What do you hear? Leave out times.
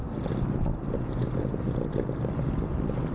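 Moped ridden along the road: wind rushing and buffeting on the microphone over the steady running of its small engine.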